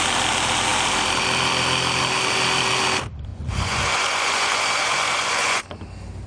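Cordless jigsaw cutting a square opening through an RV baggage compartment door panel. It runs steadily in two stretches, with a brief break a little past two and a half seconds in, and stops about five and a half seconds in.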